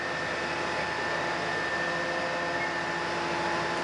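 Fire-truck turntable ladder's engine and hydraulic drive running steadily as the ladder and basket are moved: a loud mechanical whirr with a high, held whine.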